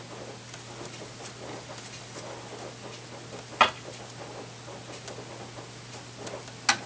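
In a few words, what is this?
cat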